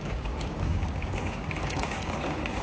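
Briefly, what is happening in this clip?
Rain falling steadily, with many small irregular taps of drops striking hard surfaces.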